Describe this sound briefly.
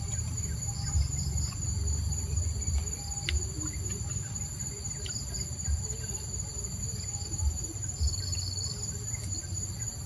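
A chorus of insects buzzing and trilling steadily in several high, shrill layers, one of them pulsing rapidly, while shorter trills come and go. Underneath is a low rumble with soft thumps.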